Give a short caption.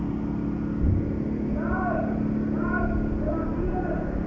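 Street ambience: a steady low hum runs throughout.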